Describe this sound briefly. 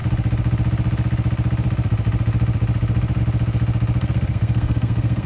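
Royal Enfield Himalayan's single-cylinder engine running at a steady cruise, heard close up from on the moving motorcycle, its pitch holding level.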